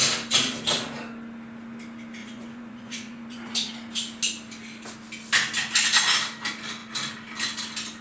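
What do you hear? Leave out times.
Crockery and cutlery clinking and clattering as dishes are handled at a kitchen sink, in irregular clusters of sharp knocks with some longer spells of clatter, over a faint steady hum.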